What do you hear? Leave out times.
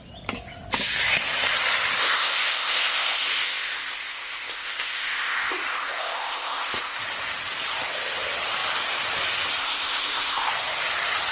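Marinated chicken going into hot mustard oil in a steel kadai: a few clinks of the bowl and spatula on the pan.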